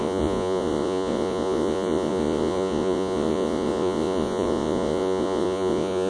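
A steady mechanical hum with a faint held drone underneath, even in level throughout.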